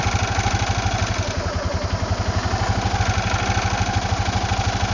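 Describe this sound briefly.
Vehicle engine idling steadily, a low even running throughout.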